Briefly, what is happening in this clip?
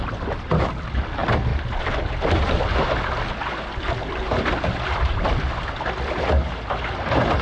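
Water rushing and splashing around a one-person outrigger canoe being paddled, with wind rumbling on the microphone.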